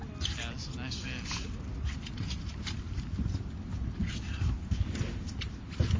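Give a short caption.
Steady low rumble aboard a fishing boat at sea, with scattered sharp clicks and faint voices in the background.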